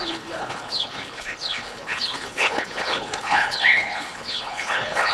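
A dog barking over and over in a steady rhythm, about three barks every two seconds.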